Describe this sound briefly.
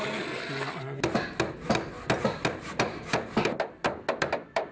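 Hammer driving a nail through the slot of a metal roof-tile fixing strap.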